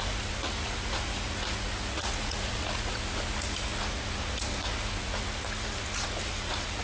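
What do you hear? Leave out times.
Close-up eating sounds: chewing, with scattered sharp mouth clicks and snaps.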